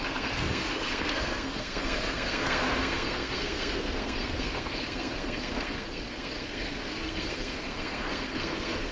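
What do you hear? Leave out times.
Mountain bike riding down a dirt trail: continuous tyre noise and rattling of the bike over rough ground, with low wind rumble on the microphone.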